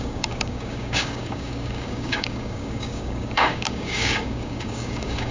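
Unfinished wooden slatted table frame being handled and turned over: scattered light knocks and clatters of wood on wood, with two sharper knocks nearly three and a half seconds in. A steady low electrical hum runs underneath.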